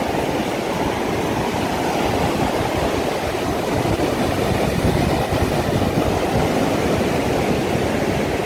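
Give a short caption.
Surf washing onto a sandy beach, a steady rushing noise, with wind buffeting the microphone.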